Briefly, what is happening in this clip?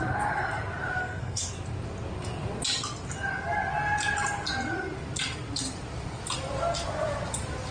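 A rooster crowing several times.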